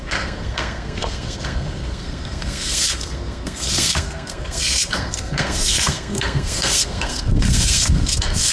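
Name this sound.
hose and brush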